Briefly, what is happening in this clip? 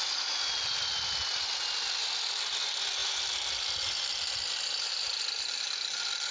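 Angle grinder trimming a brick: a steady high motor whine over a grinding hiss.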